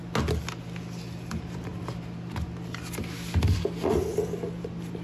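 A square glass candle jar set down on a wooden tabletop: a light tap and rustle about half a second in, then a low thump and a sharp knock with a short ring near four seconds, over a steady low hum.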